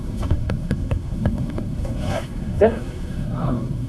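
Light, irregular clicks and taps of a stylus on a tablet screen while words are written by hand, with a short vocal sound from the lecturer a little under three seconds in.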